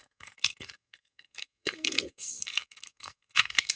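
A thin clear plastic bag crinkling in the hands as it is worked open, a string of irregular small crackles.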